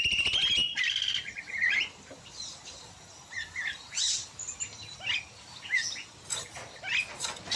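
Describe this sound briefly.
A cucak mini songbird singing in long bouts.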